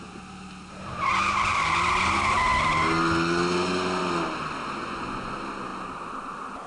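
A car driving past: engine hum and tyre noise swell about a second in, peak, then fade slowly away, the pitch dropping as it goes by.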